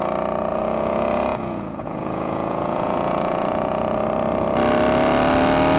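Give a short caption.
Yamaha Bolt's air-cooled V-twin running loud through an unbaffled homemade slip-on exhaust, with only the headers giving back pressure. It accelerates through the gears: the pitch climbs in each gear and dips briefly at each of several shifts.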